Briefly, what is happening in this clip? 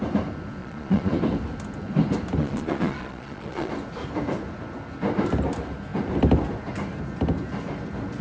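Passenger train running at speed, heard from inside the car: a steady rumble with a continual series of wheel knocks over the rail joints, and a faint steady hum above.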